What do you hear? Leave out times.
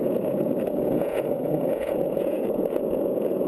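Skateboard wheels rolling over asphalt in a steady, loud rumble, with occasional small clicks and knocks from bumps in the road surface.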